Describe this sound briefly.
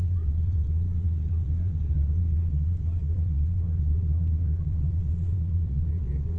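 Steady low rumble with people talking in the background.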